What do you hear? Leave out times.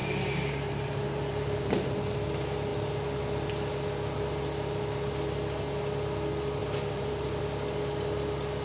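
An engine runs steadily, its pitch lifting briefly now and then, with a few sharp knocks over it.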